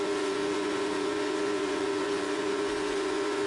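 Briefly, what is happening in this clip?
Small electric pressure washer running: a steady two-note hum with the hiss of its water jet spraying a concrete floor.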